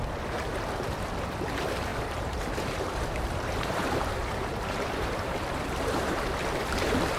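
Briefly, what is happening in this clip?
Dental ultrasonic scaler running with its water spray against the teeth, a steady watery hiss that swells a little now and then as the tip chips thick tartar off the teeth.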